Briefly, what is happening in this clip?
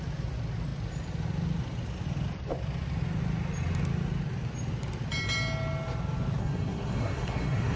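Steady low rumble of wind on the microphone and road noise while riding.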